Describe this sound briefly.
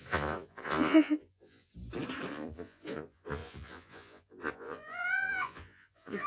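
Small glass nail polish bottles knocking and clinking against a wooden floor and a plastic basket as a toddler handles them, in scattered single knocks.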